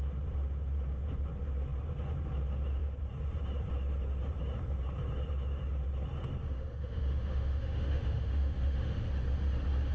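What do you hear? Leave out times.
Yamaha YZF-R3's 321 cc parallel-twin engine running at a steady cruise, mixed with heavy wind noise rushing over the camera microphone on the moving bike.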